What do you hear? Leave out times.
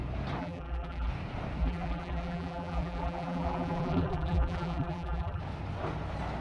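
Hydraulic demolition excavators tearing down a building: steady diesel engine rumble, with scattered sharp crashes and clatters of breaking masonry and falling debris.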